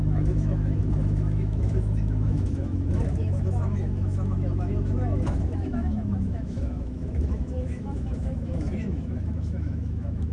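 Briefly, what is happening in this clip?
Engine and road noise of a single-decker bus heard from inside the cabin.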